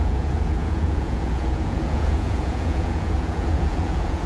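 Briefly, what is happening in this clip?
Steady low rumble and hum of a car ferry's engines and onboard machinery.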